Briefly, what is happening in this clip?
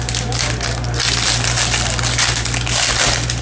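Foil wrappers of Bowman Jumbo baseball card packs crinkling and rustling as the box is opened and the packs are handled.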